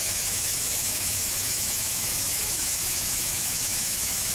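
Steady hiss with a low hum underneath, unchanging throughout.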